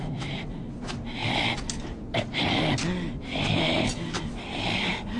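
A young man panting heavily: about four ragged, gasping breaths roughly a second apart, with some voice in them, getting louder toward the middle. A short sharp click comes about halfway through.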